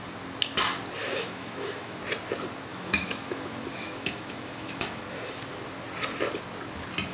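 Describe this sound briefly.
Metal spoon clinking and scraping against a bowl at irregular intervals, with short sips of the soupy food in between.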